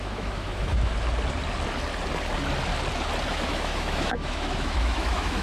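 Small alpine creek rushing and splashing over rocks and little cascades, a steady close water noise, with low wind rumbles on the microphone twice.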